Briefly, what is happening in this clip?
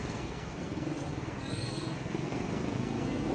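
Busy street traffic.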